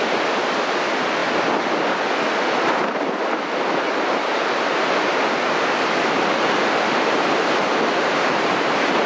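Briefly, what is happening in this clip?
Nor'easter storm surf: heavy waves breaking and washing in as a continuous, steady rush of white water, with wind noise on the microphone.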